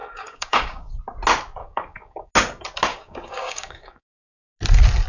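Sharp clicks and taps of 3D-printed plastic toolbox parts being handled, snapped and set down on a wooden tabletop. After a brief cut to silence, there is louder handling noise with low thuds near the end.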